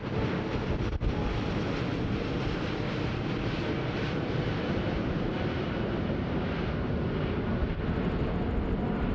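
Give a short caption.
Airbus A380's four Rolls-Royce Trent 900 turbofans running loud as the airliner passes low overhead, climbing. A whine rides on the roar and slowly falls in pitch as it goes over, and the sound turns to a low rumble as it flies away.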